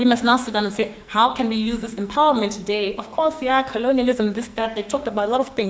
VHS, Hamm, Germany - What can we do as women here and now...
Yvonne's "Empowerment-Day" speech...
5 July 2014